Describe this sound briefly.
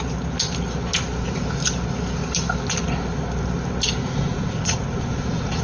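A person chewing and biting pizza and fried chicken, with many short, sharp clicks and taps scattered irregularly throughout.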